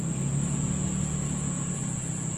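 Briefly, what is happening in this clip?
An insect's steady high-pitched trill.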